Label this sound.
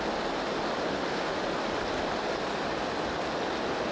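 river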